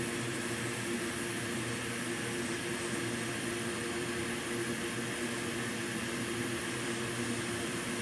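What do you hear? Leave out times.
Hot air rework station blowing a steady hiss with a constant hum underneath. It is heating the solder to lift a MOSFET off the circuit board.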